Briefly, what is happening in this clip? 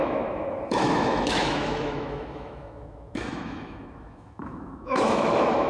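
Tennis rally.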